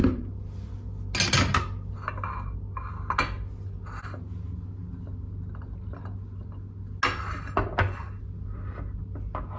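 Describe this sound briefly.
Kitchen handling sounds on a granite countertop as yoghurt and muesli are set out in plastic containers.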